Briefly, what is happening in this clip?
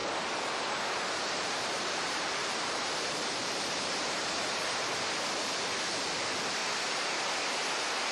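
Loud, steady wind blasting the helmet camera's microphone during a skydiving freefall track.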